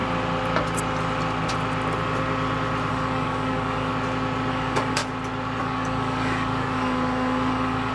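Flatbed tow truck's engine idling steadily, with a few light clicks over it.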